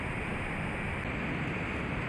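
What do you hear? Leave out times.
Whitewater rapids of a mountain river rushing loudly over boulders: a steady, dense wash of water noise.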